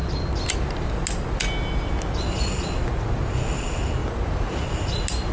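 Sharp clicks of a tobacco pipe being lit by hand: one a little under half a second in, two more close together around a second and a half, and a last one near the end, over a faint low background.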